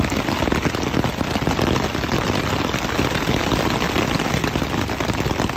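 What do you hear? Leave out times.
Rain falling on a tent, heard from inside: a dense patter of drops hitting the fabric, growing heavier and lighter by turns.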